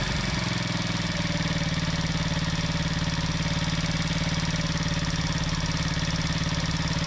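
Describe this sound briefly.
50 cc moped engine idling steadily, no longer revving up by itself now that an intake air leak has been sealed. A single sharp click sounds late on.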